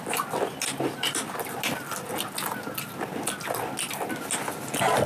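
Two children chewing crunchy jhalmuri (spiced puffed rice), heard as a run of short, irregular crisp crunches.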